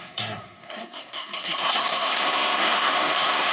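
Sewing machine running steadily, stitching the seam that attaches a pajama side pocket. It starts about half a second in, after a little rustling of the cloth being set under the presser foot.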